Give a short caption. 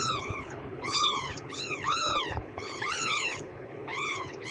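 A litter of very young kittens mewing constantly.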